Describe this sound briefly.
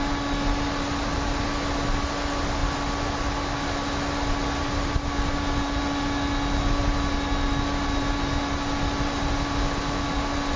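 Onboard sound of a Bixler RC foam plane in flight: a steady whine from its electric pusher motor over loud wind rush.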